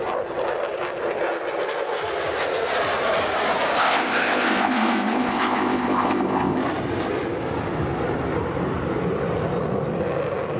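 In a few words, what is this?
jet engine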